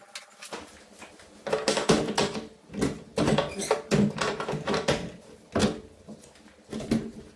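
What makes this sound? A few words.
cordless drill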